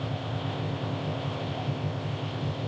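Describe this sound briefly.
Steady mechanical hum with an even rushing noise, like a fan or air-handling unit running.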